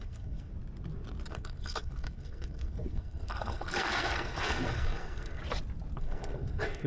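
Water sloshing and splashing in a bucket as a freshly bled fish is dunked and swished in it, about three and a half seconds in. Small knocks and clicks come before it, and a quick run of short pitched sounds comes near the end.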